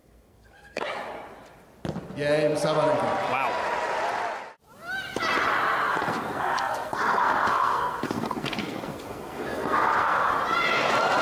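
Tennis match sound: sharp ball strikes and a player's loud grunts and cries, then crowd cheering and applause that swells near the end.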